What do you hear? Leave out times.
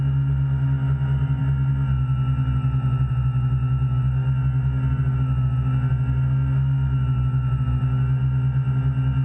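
Quadcopter's electric motors and propellers running steadily, heard close up from the camera mounted on the craft.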